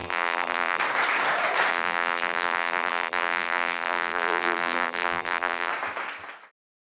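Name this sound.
audience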